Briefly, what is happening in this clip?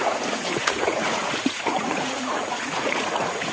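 Several people wading in boots through a shallow, rocky stream: irregular splashing and sloshing of water around their legs with each step.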